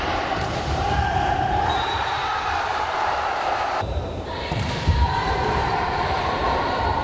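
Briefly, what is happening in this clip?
A volleyball being struck several times during play, under continuous shouting and calling from players and spectators.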